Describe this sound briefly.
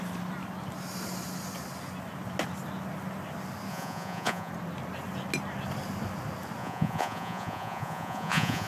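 A baseball popping into leather gloves during a game of catch.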